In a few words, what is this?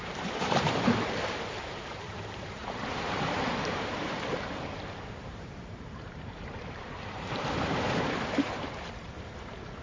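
ocean waves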